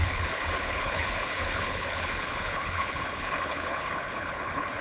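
Steady rush of water and wind as a surfboard rides a wave, picked up by a camera mounted on the board, with an uneven low wind rumble that is strongest at the start.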